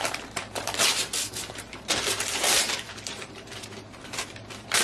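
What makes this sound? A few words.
wrapping paper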